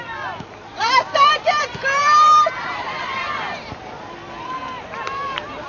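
Spectators and players shouting and calling out across an outdoor soccer field. A loud burst of shouts, including one long held call, comes between about a half and two and a half seconds in.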